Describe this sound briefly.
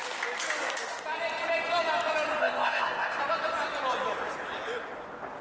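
Men's voices calling out during play on an indoor mini-football pitch.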